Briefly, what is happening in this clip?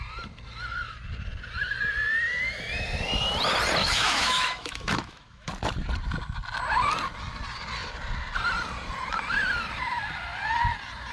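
Brushless electric motor of a 1/10-scale RC trophy truck whining, its pitch rising and falling again and again with the throttle, with several long climbing runs to full speed.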